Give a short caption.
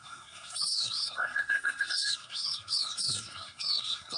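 Newly hatched white-breasted waterhen (ruak-ruak) chicks and a quail chick peeping rapidly.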